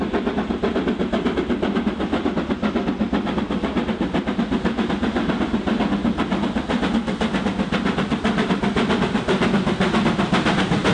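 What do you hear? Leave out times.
BR Standard Class 7 'Britannia' Pacific No. 70000 steam locomotive working hard as it hauls its coaches, with a rapid, steady beat of exhaust chuffs.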